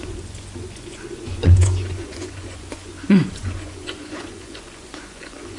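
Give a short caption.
A person chewing food with close, wet mouth sounds and small clicks.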